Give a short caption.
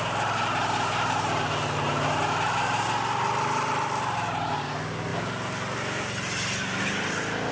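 Chevrolet Camaro Z28's V8 engine held at high revs in a burnout, the rear tyres screeching with a wavering squeal as they spin and smoke.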